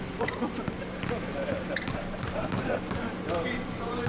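A basketball being dribbled on a hard court floor: a quick, uneven run of bounces, about two or three a second.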